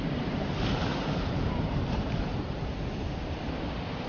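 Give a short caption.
Steady wind buffeting the microphone, mixed with the continuous rush of river water pouring from the dam's spillway.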